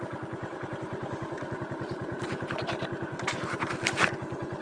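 Honda Pop 110i's small single-cylinder four-stroke engine idling steadily, an even putter of about fourteen beats a second.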